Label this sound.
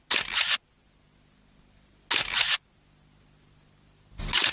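camera shutter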